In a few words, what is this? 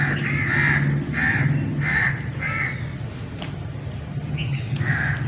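crow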